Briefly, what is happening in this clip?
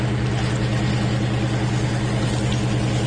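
Tour boat's engine running with a steady drone, with water rushing along the hull.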